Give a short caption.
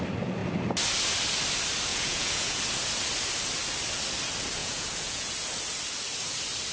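4-6-2 steam locomotive 01 1075 and its train of coaches rolling past a platform.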